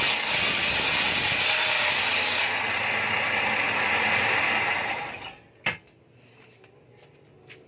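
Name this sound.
table saw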